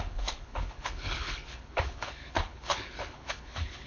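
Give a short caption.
Feet landing and sliding on a foam exercise mat during plank jumping jacks with a knee tuck.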